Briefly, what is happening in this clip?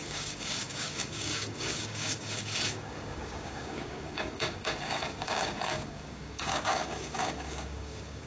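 Stiff-bristled paintbrush scrubbing liquid over the old wooden body of a hand plane.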